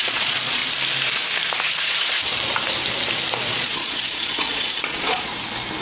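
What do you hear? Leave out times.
Pangasius fish steaks frying in hot mustard oil in a karahi, giving a steady loud sizzle. A metal spatula clicks and scrapes against the pan now and then as the pieces are turned and lifted out.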